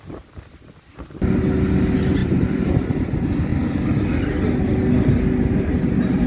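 Wind buffeting the microphone briefly, then about one and a half seconds in, a loud, steady hum of the ferry's machinery on the open deck, with a constant low tone under the rushing noise.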